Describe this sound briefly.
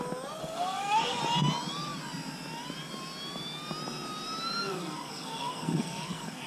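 Brushless electric motor and 13x6 four-blade propeller of an RC plane in flight, its whine rising and falling in pitch as the throttle and distance change and fading in stretches as the plane goes farther off.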